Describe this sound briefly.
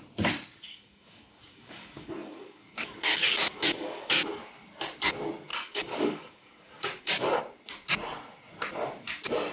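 Small neodymium magnetic balls clicking and clattering as strips of them are snapped together and pressed onto a flat magnetic-ball sheet. The clicks come in irregular clusters, with a few short pauses.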